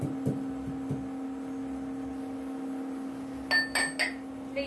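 Metal kitchen utensils and dishes clinking: a quick run of three sharp, ringing clinks about two-thirds of the way in, then another clink near the end. A steady low hum runs underneath.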